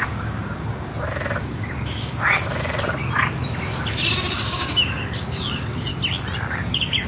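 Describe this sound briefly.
Farmland ambience: frogs croaking, a robin and other birds singing in short chirps and trills, and sheep bleating now and then.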